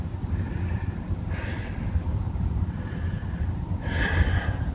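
A person's breathing close to the microphone, two audible breaths about one and a half seconds in and near the end, over a low steady rumble.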